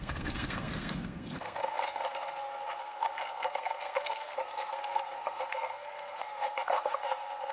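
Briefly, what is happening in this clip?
Rotted, waterlogged plywood being pried and broken out of a boat's cabin floor with a hand tool.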